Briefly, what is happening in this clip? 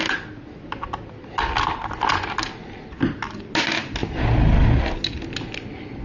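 Small precision screwdriver working screws out of a Siemens Synchropower vacuum cleaner motor's metal housing: irregular clicks, ticks and scrapes of the metal tool on screws and casing.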